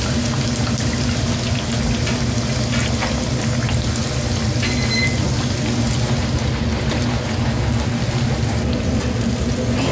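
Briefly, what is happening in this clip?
Hot oil bubbling and sizzling around a large breaded pork cutlet in a deep fryer, over a steady low hum.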